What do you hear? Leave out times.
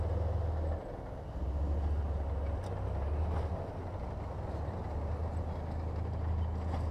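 Diesel engines of heavy earthmoving machinery running as they work: a deep, continuous rumble whose level rises and falls.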